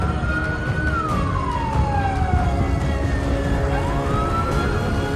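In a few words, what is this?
siren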